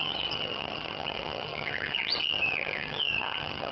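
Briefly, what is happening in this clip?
Orange-headed thrush singing: groups of varied, clear notes that slur quickly down and up in pitch, with short pauses between the groups.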